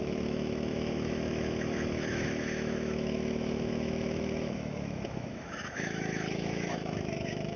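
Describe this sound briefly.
Go-kart engine at full throttle, heard from the kart itself.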